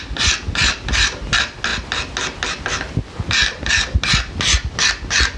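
Quick, regular strokes of a hand scraper over the hickory bow's tip, rounding over the corners by the string nock, about three strokes a second with a brief pause a little past halfway.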